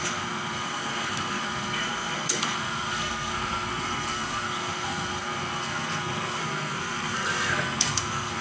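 A steady background hum, with a metal spoon clinking sharply against the cooking pan twice, once about two and a half seconds in and more loudly near the end, while greens are stirred into the pan.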